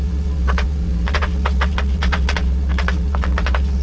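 Chalk tapping and scratching on a blackboard as equations are written, in quick irregular clusters of short clicks. It is faint, over a steady low hum.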